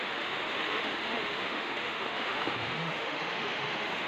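Steady rushing of shallow creek water, an even hiss with no distinct splashes.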